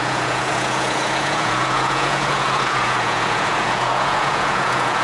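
Car cabin noise while driving: a steady low engine hum under an even hiss of tyres and road.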